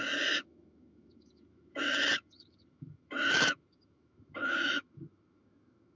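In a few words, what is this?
owl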